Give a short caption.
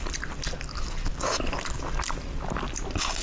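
Close-miked chewing and biting of braised sausage, with many quick wet mouth clicks and smacks throughout.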